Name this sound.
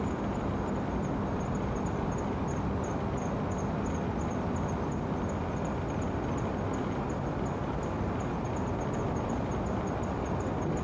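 insect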